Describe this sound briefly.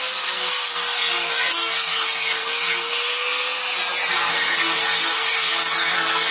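Electric angle grinder with a sanding disc running continuously against HDPE geomembrane, abrading the liner and patch surfaces to prepare them for extrusion welding.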